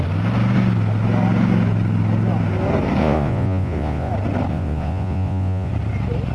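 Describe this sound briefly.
Rock crawler buggy's engine running at low speed, its revs rising and falling several times as it crawls over the rocks.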